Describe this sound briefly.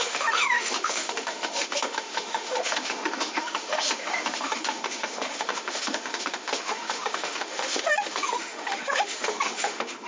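Footsteps and scuffing on the steps of a narrow brick spiral staircase, a steady run of quick taps and shuffles as someone climbs.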